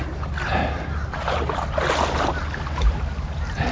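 Shallow water sloshing and splashing in irregular bursts, over a steady low wind rumble on the microphone.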